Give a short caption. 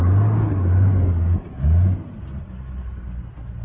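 Off-road 4x4 engine working hard under load while towing another 4x4 up a steep slope on a rope.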